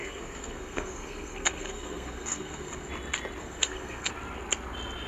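Close-up chewing of a mouthful of rice: a string of short, sharp wet mouth clicks and smacks, about two a second, over a steady low hum.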